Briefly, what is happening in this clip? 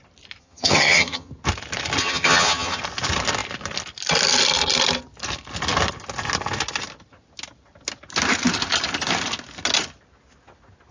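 Food-preparation handling sounds: a series of short knocks, rustles and liquid pouring.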